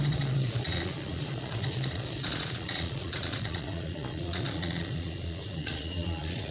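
Scattered light clicks and taps, irregular and sometimes in quick little clusters, over a steady low hum.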